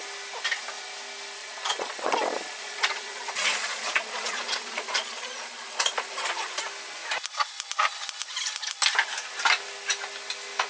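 Pine pieces being handled and fitted together on a wooden workbench: many light knocks, clicks and rubbing scrapes of wood on wood, over a faint hum that drops out for a couple of seconds in the middle.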